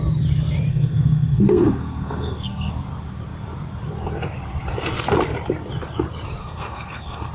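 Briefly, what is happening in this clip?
A steady high insect chorus with scattered handling noises from eel traps and a landing net.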